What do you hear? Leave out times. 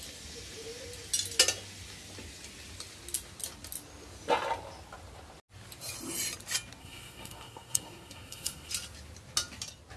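Long metal spatula scraping and knocking against a steel karai as fried vegetables are stirred and scraped out onto a steel plate: scattered, irregular clinks and scrapes.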